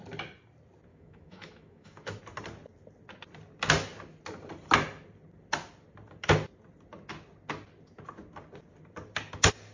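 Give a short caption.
Plastic incubator tiers and tray drawers being handled and fitted together: irregular clacks, knocks and thuds of hard plastic.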